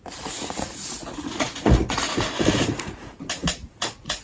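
Vinyl LP album jacket and sleeve being handled: rustling and scraping, a sharp knock about one and a half seconds in, then a run of light clicks and taps.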